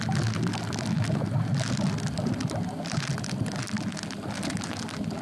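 Underwater reef noise through a camera sealed in a soft waterproof pouch: dense, irregular crackling and clicking over a low muffled rumble.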